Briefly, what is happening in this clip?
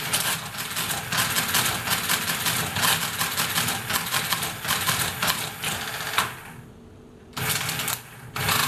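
SCM Hamann Automatic 505 electromechanical calculator doing a multiplication: a string of sharp key clicks as the numbers are entered.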